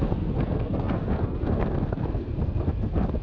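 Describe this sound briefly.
Wind rushing loudly and steadily over the microphone of a motorcycle riding along at road speed, with the bike's engine running underneath.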